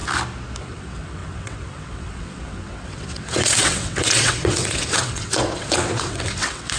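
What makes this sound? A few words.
slime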